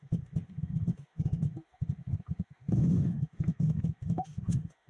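Muffled underwater rumbling and sloshing picked up through a submerged camera, coming in choppy, irregular bursts, with two fuller surges, one at the start and one about two and a half seconds in.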